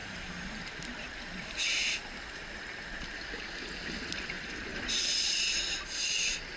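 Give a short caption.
Scuba diver breathing through a regulator underwater.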